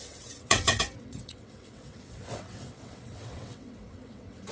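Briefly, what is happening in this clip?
Metal pots, lids and bowls being handled and set down on the floor, giving scattered clanks and knocks.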